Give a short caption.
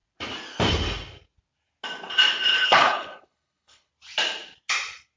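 Weight plates being handled at a barbell.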